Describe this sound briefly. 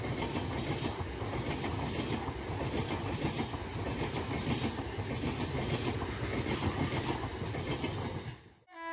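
Humsafar express coaches hauled by a WAP7 electric locomotive running past close by at speed, a steady loud noise of wheels on rail.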